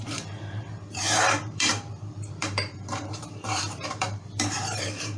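Metal ladle scraping and stirring thick curry with peas in a metal kadai, with a longer rasping scrape about a second in and several sharp clinks of the ladle against the pan.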